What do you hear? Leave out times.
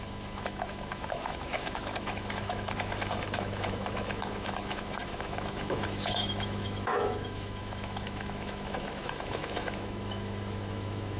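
Wire whisk clicking against a glass bowl while whisking the egg yolk, lemon juice and mashed potato-garlic base for aioli.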